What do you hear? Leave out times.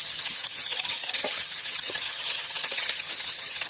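Chicken feet frying in hot oil in a wok, sizzling and crackling steadily as they are stirred with a spatula.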